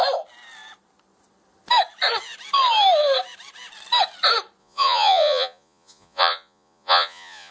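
Recorded barks and whines from the speaker of a battery-powered plush robot husky toy: short yaps, mostly in quick pairs, with two longer whimpers that slide down in pitch near the middle.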